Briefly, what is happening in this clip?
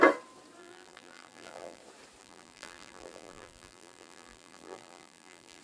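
Kitchen work: scattered clinks, knocks and scrapes of utensils against pots and dishes over a faint steady hiss.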